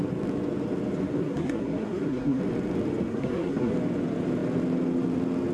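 Steady drone of engine and road noise heard from inside a moving vehicle, with a low engine hum that rises slightly in pitch midway.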